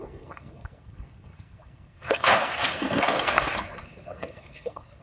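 Shallow muddy water splashing as a person wades and crouches down in it, hands and a wicker basket moving through the water. Small splashes, then a loud burst of splashing lasting about a second and a half near the middle.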